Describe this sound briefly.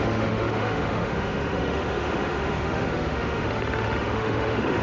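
Sikorsky VH-3D Sea King helicopter lifting off and climbing away, its rotors and twin turbine engines making a loud, steady noise.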